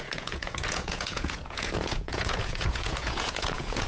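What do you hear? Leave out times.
Paper bags being crinkled and crumpled by hand close to the microphone: continuous dense crackling, with a couple of brief pauses.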